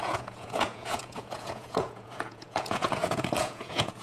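Webcam packaging being handled: a printed cardboard insert and cables rustling, with several sharp clicks at irregular intervals.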